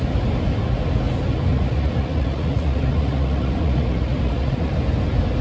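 Steady low hum and rumble inside a JR Chuo Main Line local train carriage, standing at a station.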